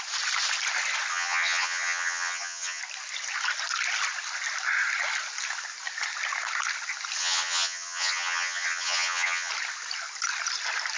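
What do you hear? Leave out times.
Small waves lapping and trickling at the lakeshore, with irregular sharp clicks and rustles as a caught perch is handled and unhooked by hand.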